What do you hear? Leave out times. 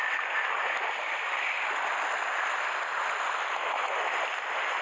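Sea water washing against shore rocks: a steady rushing hiss of small waves that swells and eases slowly.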